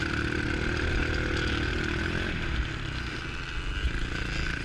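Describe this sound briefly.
65cc two-stroke motocross bike engine under the rider, revving up and dropping back again and again as it is ridden around a dirt track.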